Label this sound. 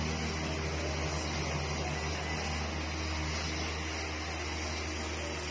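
hum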